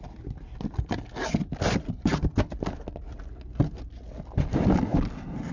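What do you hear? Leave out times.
A taped cardboard shipping case being cut and pulled open: tearing and scraping of cardboard and packing tape with sharp knocks.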